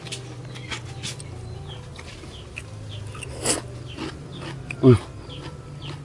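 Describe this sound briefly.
Close-miked chewing, with a few loud, sharp crunches of a kerupuk cracker spread among quieter mouth sounds.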